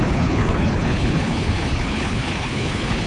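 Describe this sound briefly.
Steady rushing noise of South Falls, a tall waterfall plunging into its pool, with no breaks or changes.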